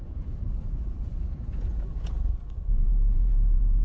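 Low, steady rumble of a bus's engine and road noise heard from inside the moving bus. About three seconds in it steps up abruptly to a louder, even low hum.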